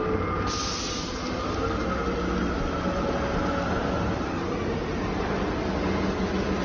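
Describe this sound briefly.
Heavy diesel engine of a large wheeled amphibious military vehicle running as it drives slowly past, a deep rumble under a whine that rises and falls gently.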